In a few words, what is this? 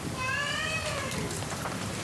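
animal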